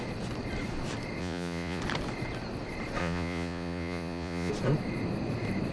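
Crickets chirping steadily in a quiet night-time background, with a few faint clicks.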